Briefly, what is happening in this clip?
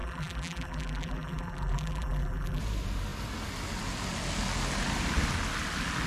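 Street traffic.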